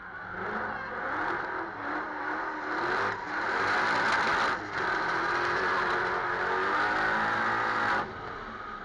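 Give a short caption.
Supercharged 4.2-litre Audi V8 with an Eaton TVS 1900 blower, in a rear-wheel-drive Audi A4 B5 drift car, revving hard through a drift run. The revs drop briefly and climb again several times.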